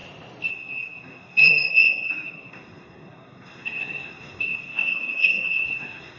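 Chalk squeaking on a blackboard as a word is written: short, high-pitched squeals in a run of strokes, a pause of about a second, then another run, with faint taps of the chalk between strokes.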